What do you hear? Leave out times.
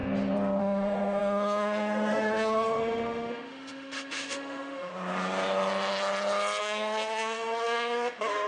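BMW S50B32 3.2-litre inline-six of an E36 M3 GTR race car running hard at high revs: the pitch climbs again and again, broken by short drops that are typical of upshifts through its sequential gearbox.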